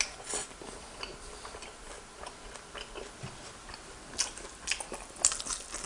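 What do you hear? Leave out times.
Chewing and biting into soy-garlic-glazed fried chicken: many short crisp crackles and clicks of the crust between the teeth.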